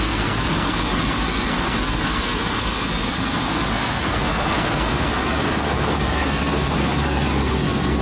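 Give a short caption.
Road traffic running on a wet road: a steady hiss of tyres on wet tarmac over the low hum of car and bus engines.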